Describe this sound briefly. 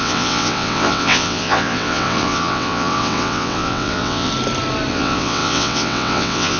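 Homemade Venetian-blind bellows pump running on its crank and flywheel: a faint whine that rises and falls in pitch over and over, with a few sharp clicks.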